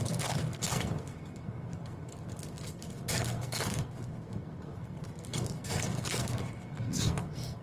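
Trading-card pack wrappers being torn open and crinkled in the hands: short crackly tearing and crinkling sounds that come in clusters a second or two apart.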